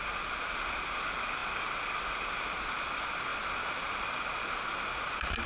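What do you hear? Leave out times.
Steady rush of river water spilling over a low rock-ledge waterfall.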